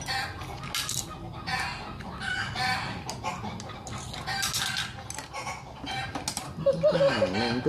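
Sharp clicks and cracks of a boiled crab's claw shell being cut and picked apart with kitchen scissors, a few at a time, loudest about a second in and again near the middle.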